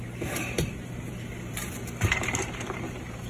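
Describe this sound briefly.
Plastic egg-cooker pods set one at a time with metal tongs into a glass bowl of ice water: ice cubes clatter and crunch against each other and the glass as each pod goes in, about eight separate times.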